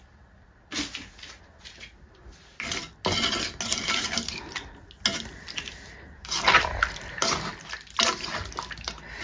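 Spoon stirring thick chicken curry in a metal pot: wet stirring and scraping against the pot in irregular strokes, starting about a second in.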